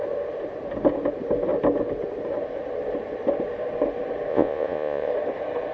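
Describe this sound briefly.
Underwater sound picked up by a GoPro in its waterproof housing: a steady hum with a handful of scattered clicks and knocks.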